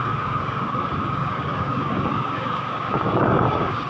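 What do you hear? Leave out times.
Steady running noise of a vehicle driving along a road, with a constant high whine.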